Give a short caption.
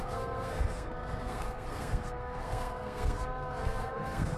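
A mountain bike being ridden: a steady hum that holds at one pitch, over a low rumble with irregular thumps and knocks as the bike and camera jolt over bumps.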